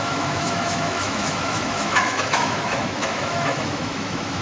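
Steady machinery running on a slaughterhouse floor, with a run of light clicks and two sharper knocks in the first half.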